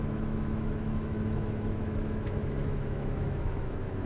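The 1970 Porsche 911 S's air-cooled flat-six running steadily on the move, heard from inside the cabin with road noise. A steady tone in the engine note fades out a little past halfway.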